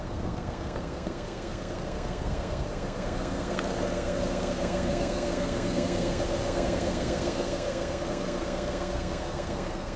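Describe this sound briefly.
A motor vehicle's engine running steadily nearby.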